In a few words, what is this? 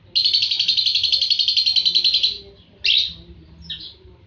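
lovebird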